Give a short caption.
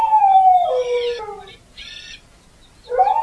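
Dog howling.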